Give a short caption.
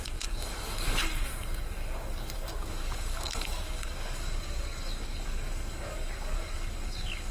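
A handful of sharp, isolated clicks and knocks from handling a baitcasting rod and reel, over a steady low outdoor rumble.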